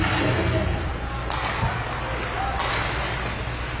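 Ice hockey game sound in a rink: skates and sticks on the ice under indistinct shouting voices, with a few sharp knocks of stick and puck.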